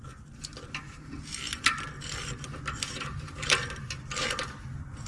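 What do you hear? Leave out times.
Hand socket ratchet clicking in short irregular runs as the bolts of a new clutch pressure plate are run down and snugged on a tractor flywheel.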